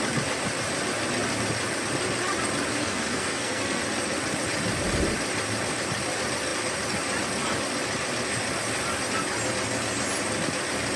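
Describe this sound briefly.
Metal lathe running steadily while its cutting tool faces a spinning metal workpiece, throwing off curled chips.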